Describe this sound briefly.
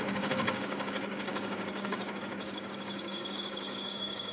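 Power tool working on a steel crankshaft, running loudly in stretches with a high steady whine.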